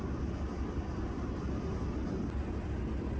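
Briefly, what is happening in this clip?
Steady road and engine noise of a moving car, heard from inside: a constant low rumble with no breaks.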